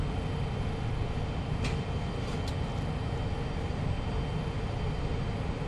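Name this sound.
train doors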